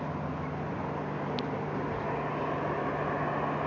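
Steady outdoor background noise with a constant low hum, and one brief sharp click about one and a half seconds in.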